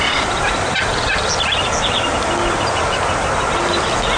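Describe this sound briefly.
Wild turkeys calling faintly: scattered bursts of short, rapid notes through the whole stretch.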